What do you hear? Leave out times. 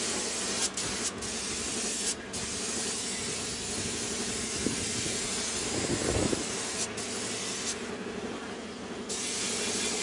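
Compressed-air paint spray gun hissing as paint is sprayed onto a tractor's body, in long runs that stop briefly several times. A steady low hum runs underneath.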